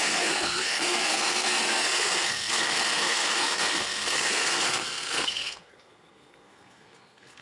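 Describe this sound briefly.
Makita cordless impact driver hammering as it drives a long M10 threaded rod into a wooden beam through a 1/4-inch hex stud adaptor.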